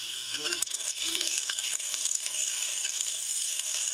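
An opened Seagate Barracuda 7200.7 hard drive spins with a steady high whine. About a second in, dry dog kibble starts landing on the spinning platter and sets off a dense clatter of clicks as the pieces are knocked about and flung off.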